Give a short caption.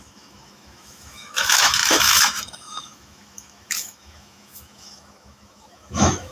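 Hard chalk and baked clay pieces being picked up and handled, clicking and clinking against each other in scattered single knocks.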